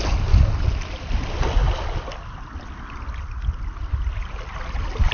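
Wind buffeting the microphone in an uneven low rumble, over the faint wash of the sea.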